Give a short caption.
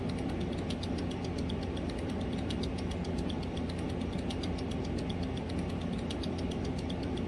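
Rapid, steady fine ticking, like a small mechanism.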